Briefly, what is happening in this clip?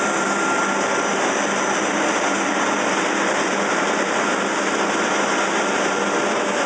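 Pet food extrusion line machinery running: a loud, steady, unbroken machine noise with a few faint steady hums in it.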